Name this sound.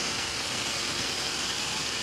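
machine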